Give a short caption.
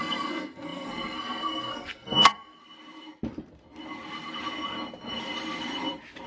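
Sandpaper on a heavy steel bar being dragged back and forth across the aluminium deck of a Toyota 2JZ cylinder head.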